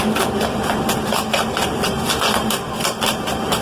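A tarot deck being shuffled by hand: a quiet, irregular run of card clicks and riffles, about five a second.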